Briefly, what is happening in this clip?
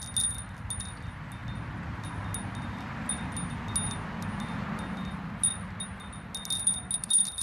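Small metal-rod wind chime clinking and ringing at two high, bright pitches in irregular flurries, with the rods knocked about by a bulldog puppy's head and mouth.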